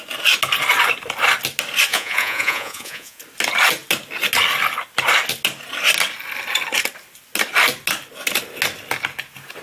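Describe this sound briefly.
Swag Decks wooden fingerboard being ridden on a wooden tabletop and wooden ledge: a string of sharp clacks as the board pops and lands, with wheel rolling and scraping in between.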